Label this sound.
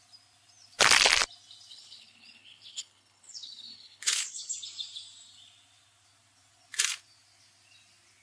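crack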